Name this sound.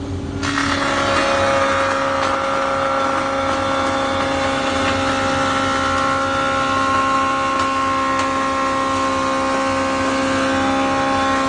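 planer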